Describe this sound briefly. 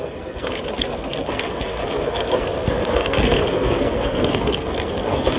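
Motorcycle on the move, heard from the rider's seat: a TVS Apache single-cylinder engine running under steady wind and road noise, with a few sharp knocks.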